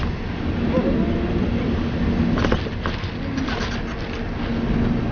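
Mobility scooter's electric drive motor humming steadily as it rolls along a paved path, over a low rumble of movement, with a handful of sharp clicks and taps around the middle.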